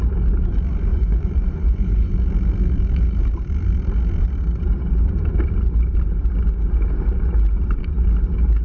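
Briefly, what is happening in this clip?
Steady low rumble of wind buffeting a handlebar-mounted camera's microphone as a mountain bike rolls over a gravel road, with scattered small clicks and rattles from the tyres and bike.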